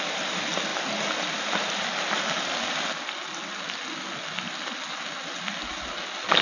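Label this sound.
frying food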